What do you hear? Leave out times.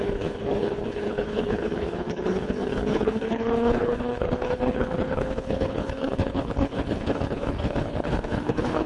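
A 2003 Honda CBR F4i's 600cc inline-four engine pulls away and accelerates, its pitch climbing and dropping back at each upshift.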